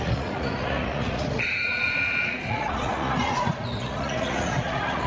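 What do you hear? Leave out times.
Basketball game in a large gym: a ball bouncing on the hardwood court amid voices of players and spectators, all echoing in the hall.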